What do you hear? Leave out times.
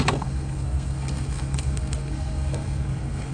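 A plastic parts bag rustling and crinkling in nitrile-gloved hands as the new filter's o-ring is taken out.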